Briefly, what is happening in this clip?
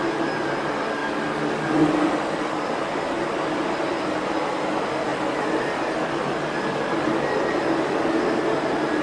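Sebo Felix upright vacuum cleaner running on a shag rug, its motor whine and powerhead brush roll steady, with the brush roll set to its highest height setting.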